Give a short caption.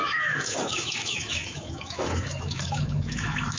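Water poured over a stone idol, splashing and dripping onto its stone base, with the odd bird chirping.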